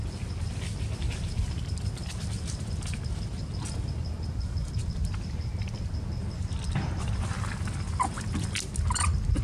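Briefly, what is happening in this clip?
A homemade PVC-pipe hand water pump being worked, with water sloshing and dripping.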